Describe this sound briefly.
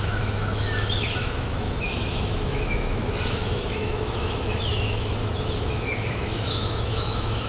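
Forest birds singing and calling, many short chirps and whistles.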